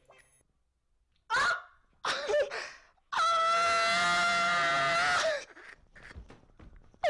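Loud, high-pitched human screaming: two short falling shrieks, then one long held scream of about two seconds, then two more shrieks near the end.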